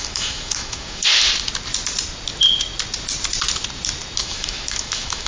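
Computer keyboard typing: a run of quick, light keystrokes, with a brief rush of noise about a second in.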